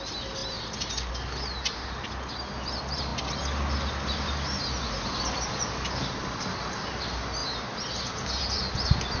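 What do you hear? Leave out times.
A feeding flock of Eurasian siskins twittering.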